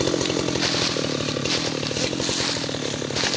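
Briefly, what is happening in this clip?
Husqvarna two-stroke chainsaw engine running at a steady speed, not cutting.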